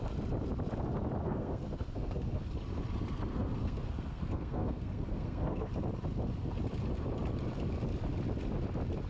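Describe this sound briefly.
Motorcycle riding over a rough gravel road, heard from a camera on the rider: the engine runs under heavy wind buffeting on the microphone, with frequent knocks and rattles from the bumpy surface.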